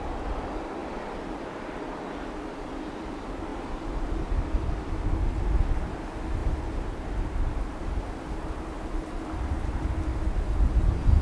Fort Snelling State Park - MSP 30R Landings From Fort Snelling State Park
Landing aircraft at Minneapolis/St Paul International Airport on Runway 30R recorded from Fort Snelling State Park
Hennepin County, Minnesota, United States, 2 February 2022, ~15:00